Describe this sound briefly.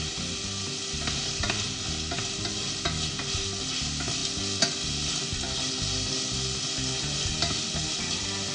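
Food frying in a pot with a steady sizzle, with scattered small clicks of a utensil.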